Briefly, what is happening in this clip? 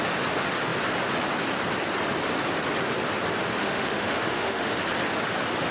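Whitewater rapids rushing loudly and steadily.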